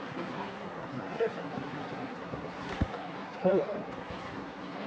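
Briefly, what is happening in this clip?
Fast river current rushing steadily around a packraft, with scattered small splashes and drips from the paddle.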